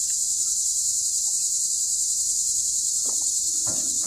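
A steady, high-pitched chorus of evening insects such as crickets, with a fast even pulse. There are a couple of faint knocks near the end.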